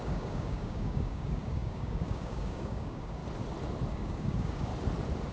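Wind buffeting the microphone in a steady low rumble over the wash of surf on the beach.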